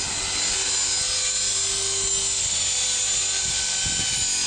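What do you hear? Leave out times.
T-Rex 450 Pro electric RC helicopter in a low hover: the steady high whine of its brushless motor and gears with the rotor's buzz.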